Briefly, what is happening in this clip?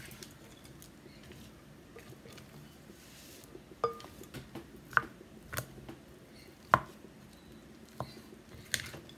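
Wooden spoon tossing a dry noodle and chickpea mix in a large glass bowl: irregular clicks and knocks of the spoon against the glass.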